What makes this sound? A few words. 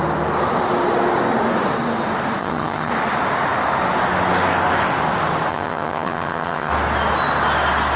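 outdoor ambience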